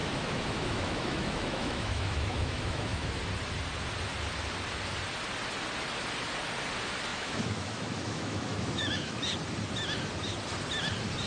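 Heavy rain falling steadily while thunder rumbles low in rolling waves. Near the end comes a short series of high, quick chirps.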